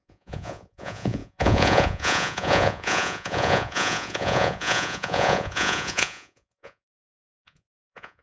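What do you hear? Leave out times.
Pull-cord manual food chopper worked in rapid repeated pulls, its spinning blades chopping onion and garlic in the plastic bowl.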